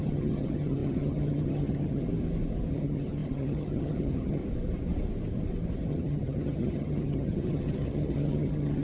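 Semi truck's diesel engine and road noise heard inside the cab while driving: a steady low drone.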